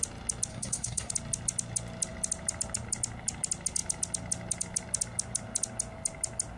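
Male Anna's hummingbird singing from a perch: a fast run of short, very high chips, about eight a second, in phrases broken by brief pauses.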